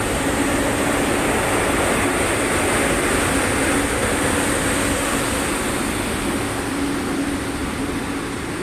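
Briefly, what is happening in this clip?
ChS6 electric locomotive pulling away past the platform: a loud, steady rushing noise with a constant hum and a high steady whine.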